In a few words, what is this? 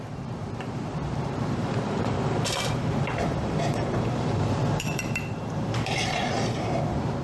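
spoon and wok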